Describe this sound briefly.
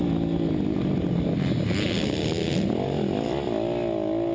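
Motocross bike engine under race load, revving up and falling back over and over as the rider accelerates, shifts and brakes around the track.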